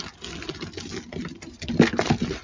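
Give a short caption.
Hands crushing and crumbling blocks of dyed, reformed gym chalk: irregular crunching and crackling, with crumbs and powder pattering down into a plastic tub.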